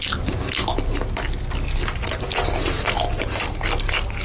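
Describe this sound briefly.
Chewing and wet mouth smacking of a man eating mutton curry and rice by hand: many quick smacks and clicks throughout.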